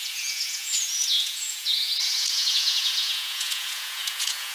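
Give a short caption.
Many songbirds singing at once, a dense run of overlapping high-pitched phrases, trills and chirps over a faint hiss, without a break.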